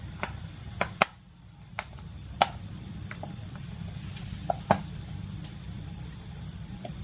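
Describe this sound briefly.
Outdoor ambience: a steady high-pitched insect drone over a low, even rumble.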